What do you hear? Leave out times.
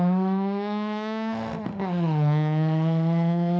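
Seat Ibiza rally car accelerating hard, its engine climbing in revs.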